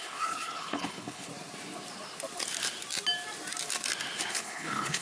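Wide metal knife blade scraping the seeds and pulp out of a halved Feroniella lucida fruit into a bowl, in several clusters of quick, scratchy strokes.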